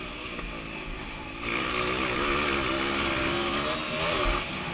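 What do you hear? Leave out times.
Honda CRF230's single-cylinder four-stroke engine ridden hard, revving up and down over and over as the throttle is opened and chopped through the gears. A few sharp thumps break in.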